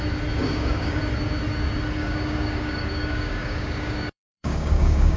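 Twin-engine jet airliner's engines running steadily at low power, a rushing noise with a steady high-pitched whine. About four seconds in it cuts off abruptly, and after a moment of silence a louder low engine rumble begins.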